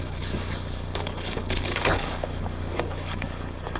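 A man drinking water from a cup: scattered rustles, light knocks and handling noises of the cup and his clothing, loudest about two seconds in, over a steady low electrical hum.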